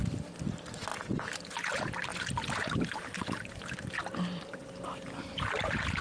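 Hands sloshing and splashing in shallow muddy water, groping in the mud at the base of a grassy bank, in irregular bursts with a louder cluster of splashes about six seconds in.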